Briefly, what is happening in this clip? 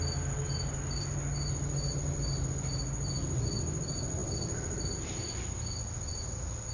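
Insects calling.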